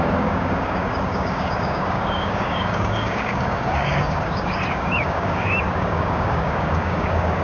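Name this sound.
waterfowl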